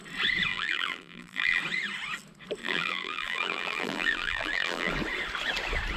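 Birds calling: many overlapping chirping calls that sweep up and down. A low rumble joins from about six seconds in.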